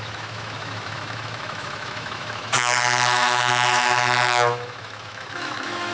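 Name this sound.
truck air horn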